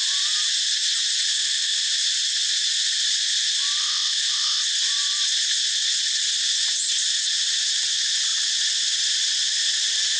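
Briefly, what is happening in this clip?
Steady, high-pitched chorus of forest insects.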